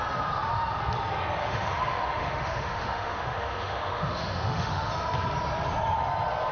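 Team ball game in play: scattered ball thuds and impacts over a steady din of players' voices.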